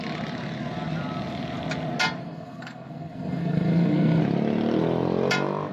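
Busy street traffic noise, with a motor vehicle engine revving up and rising in pitch as it passes about three seconds in. A few sharp metal clicks come from the spatula on the steel griddle.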